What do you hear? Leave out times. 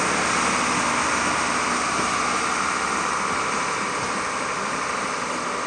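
Steam-hauled passenger train pulling out of a station, its coaches rolling away along the track. A steady rushing noise fades slowly as the train draws away.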